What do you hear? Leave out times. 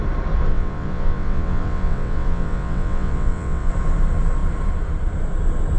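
Steady rumble and rush of a passenger train running along the track, heard from inside an Amtrak Viewliner II sleeping car.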